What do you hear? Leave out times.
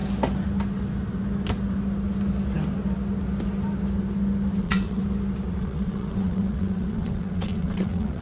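Steady low hum and rumble inside a passenger train carriage.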